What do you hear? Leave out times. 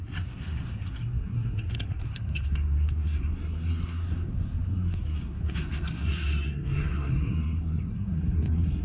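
Small metal shock-mounting hardware (washers, bushings, nuts) clinking and scraping as it is handled.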